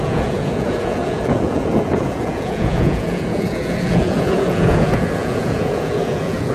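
Toyota Land Cruiser 80 series driving, heard from inside the cabin: a steady rumble of engine and tyre noise, with a couple of light knocks about one and one and a half seconds in.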